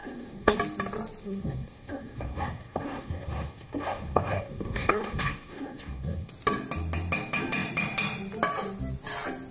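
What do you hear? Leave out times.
Steel spoon scraping and knocking against a frying pan, repeatedly, as fried ginger-garlic tempering in oil is scraped out of it into a pressure cooker of curry.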